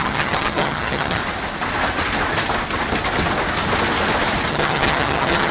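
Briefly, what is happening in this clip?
Hail pelting down hard.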